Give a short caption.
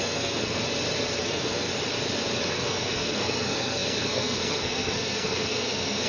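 Hurco VMX30U CNC vertical machining centre running, its spindle milling a workpiece held in a vise: a steady, even machine hum with a held mid-pitched tone and fainter high tones over it.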